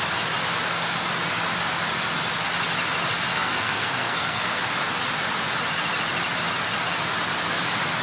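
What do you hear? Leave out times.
Steady outdoor ambience by a small stream.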